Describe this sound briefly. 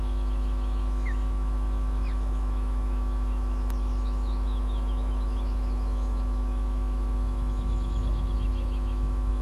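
Steady electrical mains hum, with faint high bird chirps and short trills now and then.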